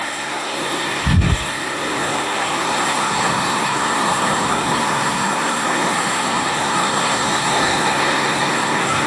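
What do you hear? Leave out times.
Handheld heat gun blowing steadily over wet acrylic pour paint, heating the surface so that cells rise and open.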